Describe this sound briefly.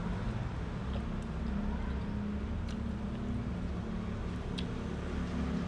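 Closed-mouth chewing of satay and rice cake over a steady low rumble, with a few faint clicks as bamboo satay skewers are handled.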